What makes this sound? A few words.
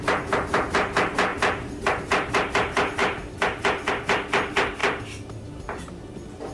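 knife chopping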